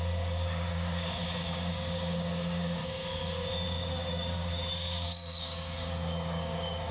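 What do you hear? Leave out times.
WARSM-DP5000L computer-controlled panel beam saw running in automatic mode, cutting 18 mm particleboard.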